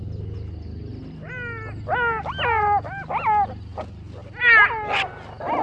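Black-backed jackals squabbling with a hyena over meat: a quick string of short yelping calls, each rising and then sliding down in pitch, in two bunches about one and a half and four and a half seconds in.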